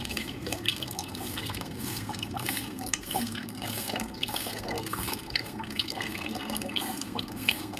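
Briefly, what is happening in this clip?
Steady running water, trickling and splashing with many small drips.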